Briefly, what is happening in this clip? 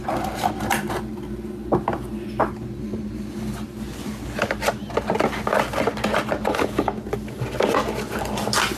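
Hands handling a cardboard trading-card box and its packaging.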